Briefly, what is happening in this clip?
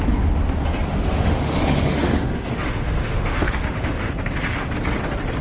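Mountain bike riding fast downhill over a dirt trail: steady tyre rumble on the ground with dense clicking and rattling from the chain and frame over bumps, and a heavy low rumble.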